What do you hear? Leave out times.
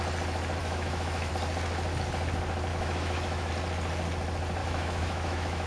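Engine-driven water pump running steadily, with the rushing hiss and splash of a high-pressure water jet blasting oyster shell off a barge into the water.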